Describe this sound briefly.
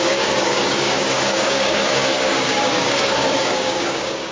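A pack of NASCAR Cup stock cars' V8 engines running at race speed through a road course's curves. Several engines overlap and rise and fall in pitch as the cars lift, shift and pass.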